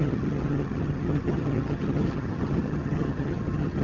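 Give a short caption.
BMW F850GS motorcycle's parallel-twin engine under way, accelerating and shifting up from third to fourth gear, mixed with wind noise buffeting the camera microphone.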